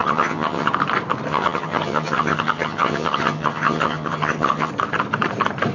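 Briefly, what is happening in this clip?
Hooves of three Shetland ponies clip-clopping on a tarmac road, a quick, uneven patter of overlapping hoofbeats.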